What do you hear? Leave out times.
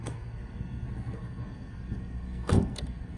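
Split hickory firewood logs being handled and stacked.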